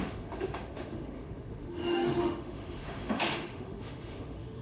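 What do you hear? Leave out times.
Kitchen handling sounds as a rice cooker's metal inner pot is set into the cooker.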